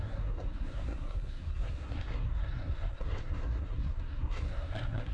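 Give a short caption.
Wind buffeting a camera microphone during a mountain-bike ride, a steady low rumble.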